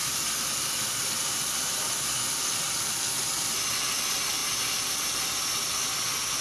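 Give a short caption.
LEGO Power Functions motor and gear train whirring steadily as the toy car drives and turns its marker holder, with a thin whine over the whirr.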